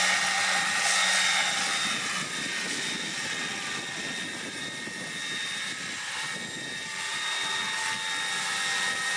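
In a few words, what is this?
RC helicopter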